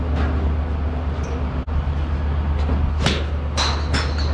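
A pitching wedge striking a golf ball off a hitting mat: one sharp crack about three seconds in, followed by a few more sharp clicks. A steady low hum runs beneath.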